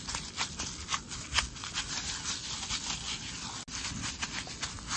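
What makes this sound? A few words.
hand kneading food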